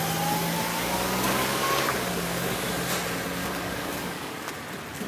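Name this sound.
car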